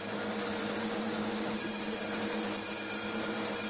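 Aircraft hangar foam fire suppression system discharging: a steady, loud rush of spray with a constant mechanical hum underneath.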